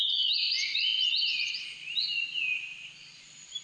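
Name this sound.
bird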